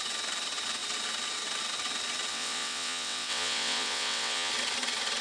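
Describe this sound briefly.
CNC milling machine's spindle and end mill cutting a clear plastic block on a finishing pass, a steady machine whine over the hiss of the cut.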